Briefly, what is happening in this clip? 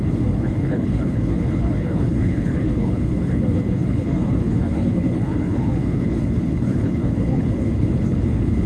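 Steady cabin noise of a Boeing 737-800 in flight, heard from a seat over the wing: a deep rumble of its CFM56 engines and airflow, with a thin steady whine above it.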